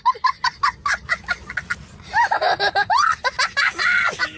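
A young child laughing hard in quick, high-pitched bursts. After a short pause about one and a half seconds in, the laughs become longer and rise and fall in pitch.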